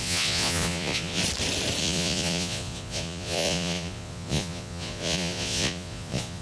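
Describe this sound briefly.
Clothing rustling and crinkling close to the microphone with scattered sharp clicks and knocks, as someone gets dressed.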